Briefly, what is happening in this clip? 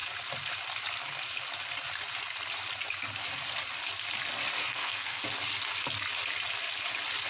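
Tofu cubes frying in hot oil in a non-stick pan: a steady crackling sizzle with many small pops, with a few soft knocks as a wooden spatula moves the pieces. The tofu is only being fried half-done.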